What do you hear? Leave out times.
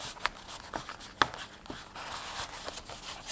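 Hands handling a Midori Traveler's Notebook and its paper inserts: pages turning and rustling, with scattered small clicks and taps of paper and cover.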